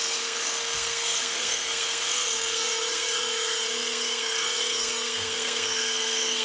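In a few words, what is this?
circular saw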